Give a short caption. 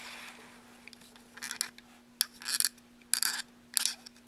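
Hard resin parts of a prop gun scraping, rubbing and clicking as a knobbed firing-pin rod is worked into the back of the gun body.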